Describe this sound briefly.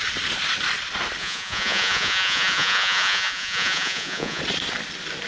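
Skis sliding and scraping over tracked, packed snow on a downhill run, with wind buffeting the microphone.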